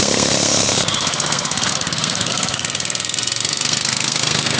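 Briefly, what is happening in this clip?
Racing ride-on lawn mower engines running hard, their pitch rising and falling as the mowers go past.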